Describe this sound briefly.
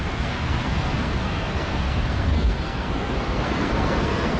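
Steady rush of surf and wind, with three brief low thumps spread through it.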